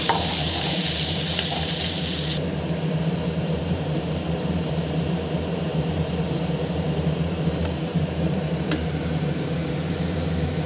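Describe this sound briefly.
Fish head pieces frying in oil in a kadai, sizzling steadily, with a metal spatula stirring and knocking against the pan now and then.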